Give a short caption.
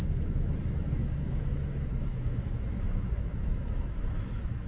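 Low, steady rumble of a car's engine and road noise, heard from inside the vehicle.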